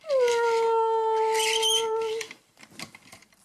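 A voice holding one long howl-like 'ooo' note for about two seconds, with a short drop in pitch at its start.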